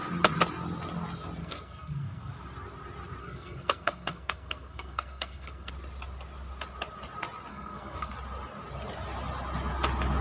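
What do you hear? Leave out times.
Scattered sharp clicks and rattles of a wire-mesh snake trap being handled, over a faint steady high hum.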